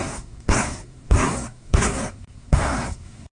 Sound effects > Objects / House appliances
Pencil aggressive (inwards)
Pencil scribbles/draws/writes/strokes aggressively inward.
draw, pencil